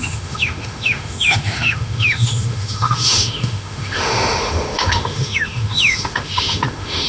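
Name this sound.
bird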